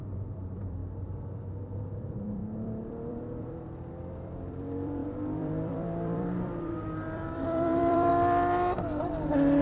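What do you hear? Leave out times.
Porsche GT3's flat-six engine heard onboard at speed, its pitch climbing through each gear and dropping at each upshift.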